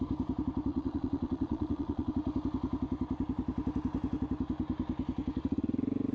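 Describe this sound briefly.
XR motorcycle engine running at low speed with an even pulsing beat.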